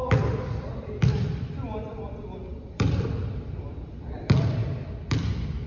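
Basketball bouncing on a hardwood gym floor: irregular thuds about every one to two seconds, each with a short echo of a large hall.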